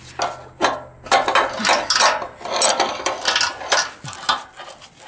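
Wrench and metal parts clinking and scraping against the steel bed frame of a Wood-Mizer LT15 sawmill as the bed legs are adjusted and tightened during leveling: a quick, irregular run of sharp clinks and rasps.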